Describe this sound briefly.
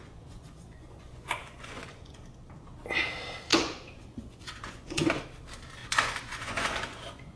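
Irregular metal clanks, knocks and rattles from a car's exhaust pipe and muffler being worked loose and handled by hand.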